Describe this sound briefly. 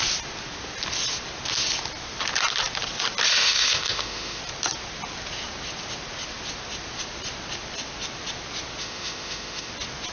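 A damp baby wipe scrubbed in short back-and-forth strokes over thin journal paper, blending Inktense pencil into a wash.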